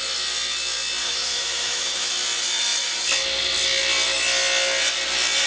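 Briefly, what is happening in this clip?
Table saw running and taking a light skim cut off the edge of a hardwood cutting board, the blade just touching the wood to trim it clean. A steady, even sound throughout.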